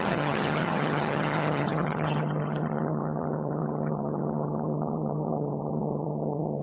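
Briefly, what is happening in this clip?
Steady rushing of a waterfall cascading over rocks.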